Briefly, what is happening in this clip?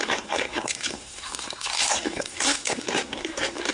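Close-miked crunching and chewing of battered fried fish and fried potato wedges.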